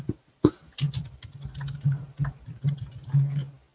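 Typing on a computer keyboard: a faint run of irregular key clicks.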